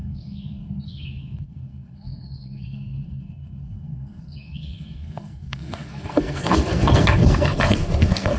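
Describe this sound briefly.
Small songbirds chirping in short repeated calls.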